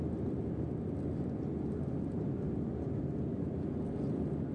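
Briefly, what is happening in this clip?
Steady cabin roar of an Airbus A320-232 climbing out after takeoff, heard from a window seat over the wing. The IAE V2500 engines and the rush of air past the fuselage make a low, even drone.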